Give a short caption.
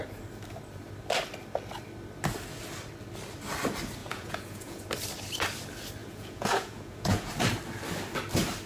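Scattered sharp clicks and soft rustles of plastic toys and packaging being handled and rummaged through, about eight separate ticks.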